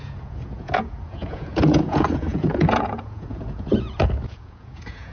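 A car battery being lifted out of its tray in the engine bay: its plastic case and handle knock and scrape against the surrounding trim, with a burst of knocks and scraping about one and a half to two and a half seconds in and one sharp knock about four seconds in.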